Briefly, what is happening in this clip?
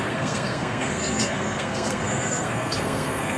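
Outdoor ambience: a steady background rumble with a faint hum, typical of distant traffic or building machinery.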